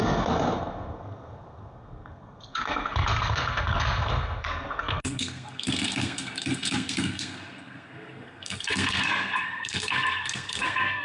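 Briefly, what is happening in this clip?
Glass marbles rolling down wooden marble-run tracks, clicking and clattering densely against each other and the wooden spirals and grooved channels. The clattering comes in several stretches broken by short lulls.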